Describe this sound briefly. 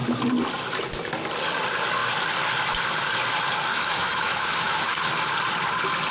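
Kitchen faucet running steadily, its stream falling on an African grey parrot and splashing into a stainless steel sink.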